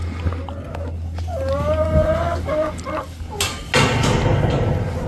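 Domestic hens clucking, with one drawn-out, wavering call between about one and a half and three seconds in. A couple of sharp knocks come a little past three and a half seconds, followed by rustling.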